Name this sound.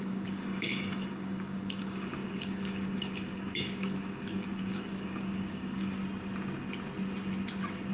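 cutlery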